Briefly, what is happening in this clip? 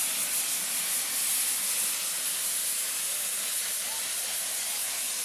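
Western Maryland Shay geared steam locomotive working close by, a dense rush of running noise and escaping steam.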